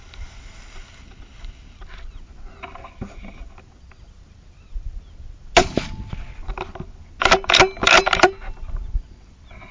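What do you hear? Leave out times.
Gunshots.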